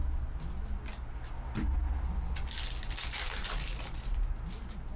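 Plastic trading-card pack wrapper crinkling as it is torn open by hand, loudest from about two and a half to four seconds in, with a few short clicks from cards being handled before it.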